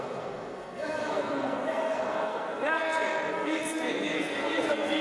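Indistinct men's voices talking in the background.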